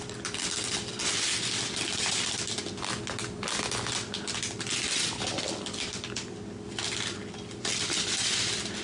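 Strip of small clear plastic zip-lock bags holding diamond-painting drills crinkling as it is handled and turned, with irregular sharp crackles and short rustles.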